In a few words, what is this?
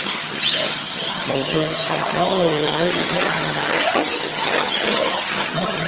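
RC truck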